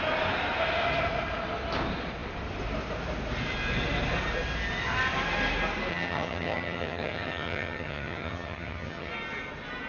Donegall Pl, Belfast, UK - Queens Arcade
Recording in a common space of shoppers, there is a distant violin player (usually performs in this area), a homeless man asking for money, and shoppers exiting stores. This is a day before Lockdown 2 in Belfast.